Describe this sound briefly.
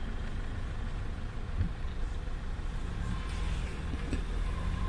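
A car engine idling, a steady low rumble.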